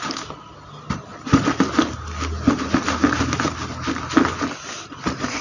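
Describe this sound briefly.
Raw mango pieces and ground spice mix tumbling in a plastic bucket that is rocked and shaken by hand to mix the pickle: an irregular clatter of knocks, thuds and scrapes against the plastic.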